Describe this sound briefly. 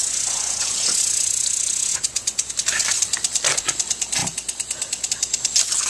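Lawn sprinkler running: a steady hiss of spray with a fast, continuous rattling tick from the spinning sprinkler head.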